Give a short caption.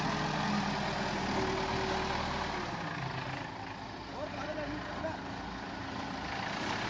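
Case 770 backhoe loader's diesel engine running under load while it loads soil, revving up and down with the work.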